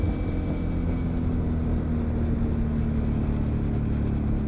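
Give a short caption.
Kawasaki KFX 700 V-Force quad's V-twin engine running steadily at cruising speed.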